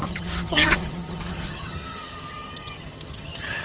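A short, high cry that slides up in pitch, about a second in, over a faint steady low hum.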